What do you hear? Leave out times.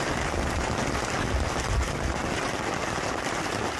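Steady rain falling.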